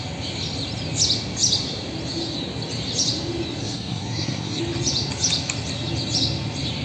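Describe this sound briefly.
Small birds chirping outdoors in short, repeated high calls over a steady low background rumble.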